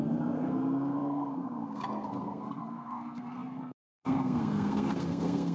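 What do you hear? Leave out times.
V8 trucks accelerating hard in a short grass drag sprint.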